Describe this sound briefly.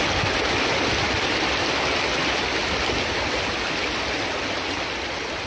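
Creek water flowing in a steady rush that slowly fades away.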